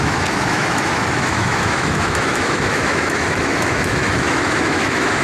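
Steady rushing of a tall waterfall, an even noise with no breaks.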